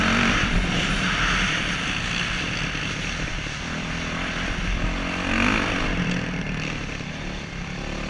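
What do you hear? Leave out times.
Motocross dirt bike engine revving up and down as the rider accelerates and backs off through corners, picked up by a helmet camera with wind rushing over the microphone.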